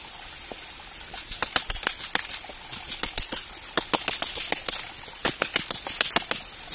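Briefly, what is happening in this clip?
A heavy handmade Manifaco bushcraft knife chopping into a thin green sapling trunk: a long run of sharp blade strikes on wood, some spaced out and some in quick flurries.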